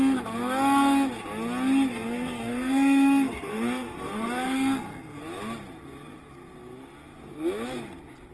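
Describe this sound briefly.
2014 Arctic Cat M8000 ProClimb snowmobile's 800cc two-stroke twin revving hard through deep powder.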